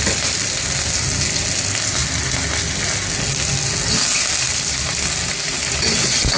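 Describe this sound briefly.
Aromatics sizzling in oil in a stainless steel wok while a metal spatula stirs, scraping and clicking against the pan.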